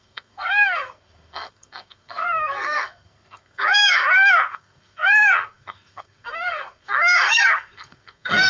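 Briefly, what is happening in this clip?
Young orphaned kittens mewing again and again, about a dozen short, thin calls that each rise and fall in pitch, some in quick pairs or threes.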